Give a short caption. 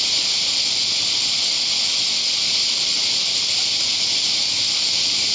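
Chorus of summer cicadas: a steady, high, shrill hiss with no break.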